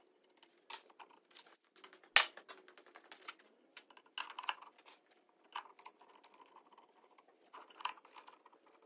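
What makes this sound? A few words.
line boring machine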